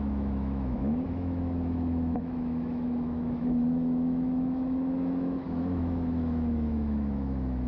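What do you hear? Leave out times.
Suzuki Ignis Sport's 1.5-litre four-cylinder engine heard through its stainless-steel cat-back exhaust while driving.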